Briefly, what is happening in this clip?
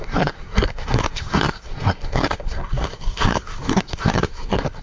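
Thin, clear molded ice crunching and cracking as it is bitten, chewed and snapped apart by hand. Loud, rapid crackling made of many sharp cracks close together.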